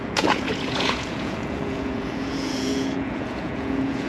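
A steady motor hum, like a vehicle engine running, holding a constant pitch, with a brief sharp noise about half a second in and a smaller one about a second in.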